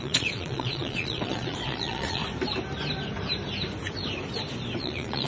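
Chickens in the background: a steady run of faint, short falling chirps, several a second, with a few faint clicks.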